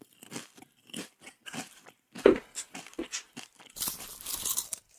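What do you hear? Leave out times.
A person chewing and crunching chicken feet, with many short, irregular crisp crunches.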